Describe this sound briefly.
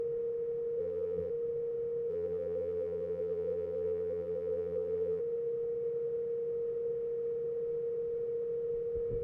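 A single steady mid-pitched pure tone, unchanging in pitch and level, with nothing else heard.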